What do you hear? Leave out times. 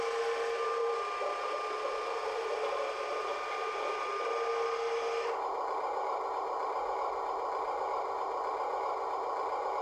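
Electric tipper motor and gears of an Amewi Arocs 1:16 RC dump truck whirring and grinding steadily as the dump bed tilts, the sound changing a few times as the bed moves.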